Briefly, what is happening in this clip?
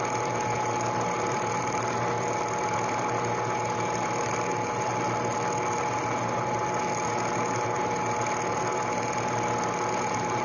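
Vertical milling machine running as an end mill cuts a 5 mm keyseat into a shaft: a steady mechanical whine with several held tones.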